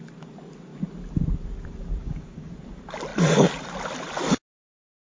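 Lake water sloshing and gurgling around a half-submerged action camera. About three seconds in comes a loud, heavy splashing as a hand-fisherman heaves up out of the water with a big catfish clutched to his chest. The sound cuts off suddenly soon after.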